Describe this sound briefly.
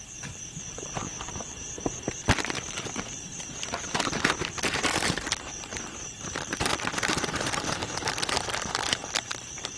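Crickets chirping in a steady, pulsing high trill, over rustling, crinkling and light knocks as paper and kindling are handled and a fire is lit in a small camp fire pot.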